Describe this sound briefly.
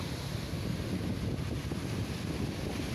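Wind buffeting the microphone over the steady wash of sea waves on the shore.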